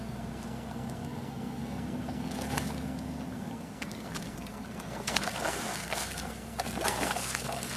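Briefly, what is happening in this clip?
Hooked Atlantic salmon splashing and thrashing at the surface in the shallows by the bank, in irregular bursts, over the steady rush of the river.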